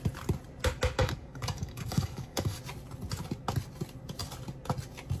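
Metal spoon stirring dry seasoned breading mix in a plastic container: quick, irregular clicks and scrapes of the spoon against the plastic, with a few louder knocks about half a second in.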